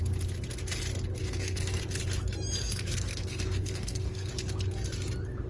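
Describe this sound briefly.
Soft, faint rustling and light scratchy ticks of Persian kittens shifting about in a plush cat-tree bed, over a low steady hum.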